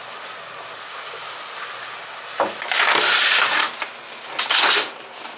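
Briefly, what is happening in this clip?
A chef's knife cutting raw chicken on a wooden cutting board, a few sharp knocks.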